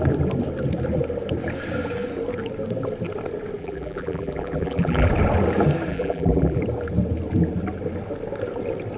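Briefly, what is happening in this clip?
Scuba diver breathing through a regulator underwater.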